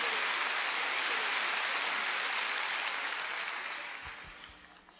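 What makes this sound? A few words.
audience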